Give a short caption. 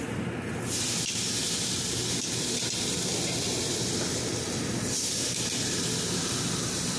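Flank steaks sizzling on a gas charbroiler grill, a steady hiss that swells louder several times as the meat is moved and turned with tongs.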